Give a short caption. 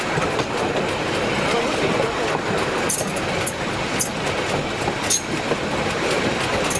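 Wheels of a narrow-gauge railway wagon rolling over the track, heard close up from beneath the wagon: a steady rattling rumble with irregular clicks over rail joints.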